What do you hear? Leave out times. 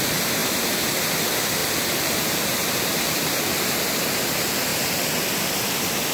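Waterfall at Little North Fork Falls, a steady rush of falling water.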